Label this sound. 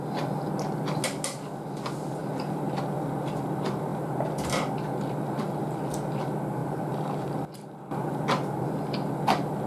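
eating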